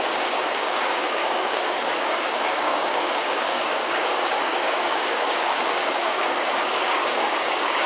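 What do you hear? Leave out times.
Steady bubbling and splashing of water at the surface of a fish tank, from the aeration churning the water.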